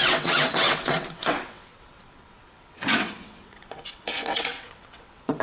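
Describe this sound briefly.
Power drill driving screws into a plastic electrical box in several bursts.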